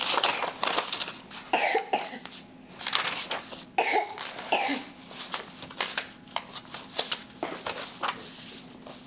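Sheets of paper rustling and shuffling as a hand sorts through a pile of worksheets, in irregular bursts that are loudest in the first half, over a faint steady hum.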